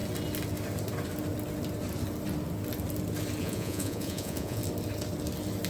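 Eggs frying in oil in a non-stick pan: a steady sizzle with scattered crackles and pops, over a faint steady hum.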